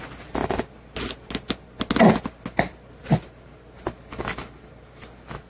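Irregular soft knocks, taps and rustles of a baby handling a small plastic toy cube on carpet, the loudest about two seconds in.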